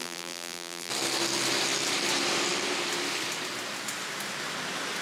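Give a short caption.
Road traffic passing, swelling and fading several times.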